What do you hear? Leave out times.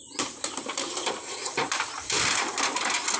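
Dry coconut palm fronds rustling and crackling as they are dragged and thrown aside.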